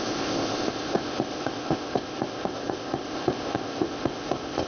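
A machete being struck against a wooden stake to split it into kindling. A fast, even run of sharp knocks, about four a second, starts about a second in, and each knock has a short ring from the blade.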